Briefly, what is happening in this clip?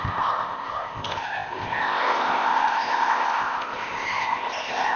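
Indoor netball game: players calling out and spectators' voices echoing in a large sports hall, over sharp knocks of the ball bouncing and being caught.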